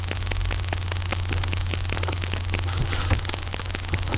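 Steady low electrical hum with dense crackling static from a webcam's built-in microphone.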